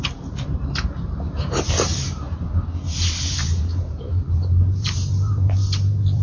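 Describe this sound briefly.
A person eating close to the microphone: wet chewing and lip-smacking clicks.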